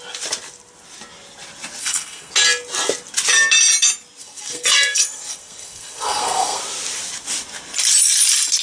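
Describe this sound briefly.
Metal clanking and clinking as a Land Rover R380 gearbox is taken apart: the main casing is lifted off the gear cluster and set down, with gears and shafts knocking together. Separate clanks come throughout.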